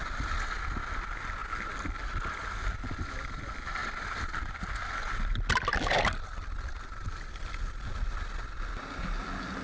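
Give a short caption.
Seawater washing and sloshing over shoreline rocks, with a steady drone and a low rumble throughout.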